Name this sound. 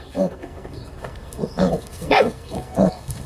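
puppy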